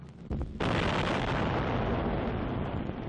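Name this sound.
explosion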